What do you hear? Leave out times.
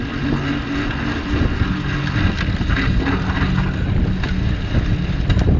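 Wind buffeting the microphone and road rumble from a long john cargo bike riding along a city street, with a low steady hum underneath and a few sharp clicks.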